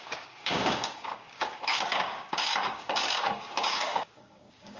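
Hand tools clanking and scraping against metal under the car, a run of loud clattering bursts from about a second in until near the end, then quieter.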